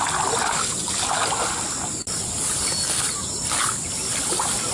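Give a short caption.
Shallow muddy water sloshing and trickling, with wet grass and weeds rustling, as a person wading in a small canal handles the weeds around a net fish trap; a few separate splashy handling sounds over a steady high hiss.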